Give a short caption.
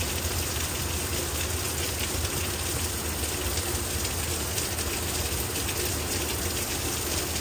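Steady rain falling on the leaves of garden trees and shrubs: an even hiss of countless drops that holds constant throughout.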